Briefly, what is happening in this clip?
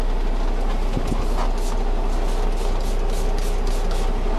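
Diesel truck engine idling steadily, a constant low rumble.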